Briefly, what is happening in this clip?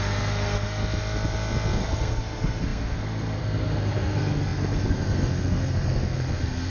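Ducati Monster 1200's L-twin engine running under way, its pitch drifting gently up and down with the throttle through the bends, over steady wind noise.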